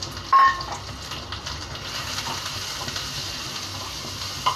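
Chopped onions and white sesame seeds frying in a little oil in a kadhai, stirred with a spoon. The sizzle grows louder about two seconds in. A sharp metallic clink comes about half a second in, and a lighter click near the end.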